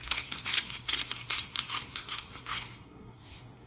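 Hand-twisted sea salt grinder being cranked, its grinding mechanism giving a quick run of gritty clicks, about five or six a second, that stops about three seconds in.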